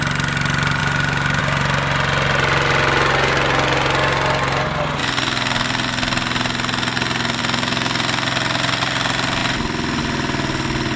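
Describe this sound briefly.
Single-cylinder diesel engine of a Kubota two-wheel walking tractor running under load as it hauls a trailer of rice sacks through mud.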